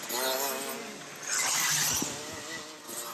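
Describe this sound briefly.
Two-stroke racing kart engines at speed on track.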